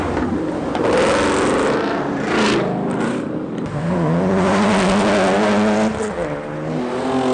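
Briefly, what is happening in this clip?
A string of cars accelerating hard past one after another. Each engine revs up with a rising exhaust note, several times over.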